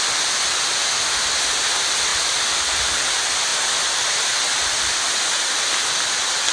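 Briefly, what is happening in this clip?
Mountain stream running over rocks: a steady rushing hiss, with a few faint clicks.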